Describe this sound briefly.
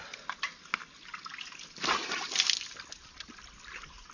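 Water splashing and trickling as a cup is dipped into and poured out over a stone-lined well, with short splashes at irregular moments.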